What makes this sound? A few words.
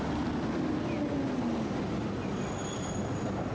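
tram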